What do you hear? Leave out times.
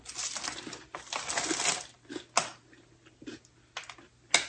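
Someone biting and chewing a dark chocolate Oreo cookie: irregular sharp crunches and crackles.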